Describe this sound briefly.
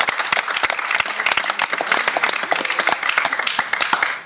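Audience applauding.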